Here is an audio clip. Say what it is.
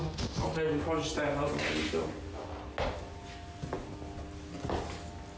Sound effects > Natural elements and explosions
Walking on stone 2
stone, floor, walk